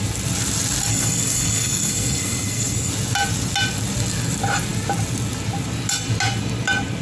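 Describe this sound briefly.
Hot coconut-oil tempering of shallots and curry leaves sizzles as it is tipped from a frying pan into a clay pot of curry.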